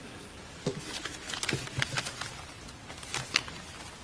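Near-quiet pause with faint, irregular clicks, taps and rustles scattered through it, a few a second.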